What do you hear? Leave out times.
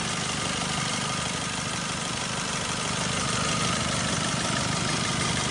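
Nissan Navara 2.5-litre turbo-diesel engine idling steadily.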